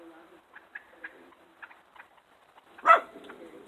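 Wild turkeys clucking and purring softly, with scattered short clicks and one loud, sharp call about three seconds in.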